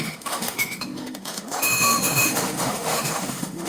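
A metal spoon clinks against a glass bowl, then dry Cinnamon Toast Crunch cereal is poured from the box into a glass bowl, pieces rattling and pattering against the glass for about a second in the middle.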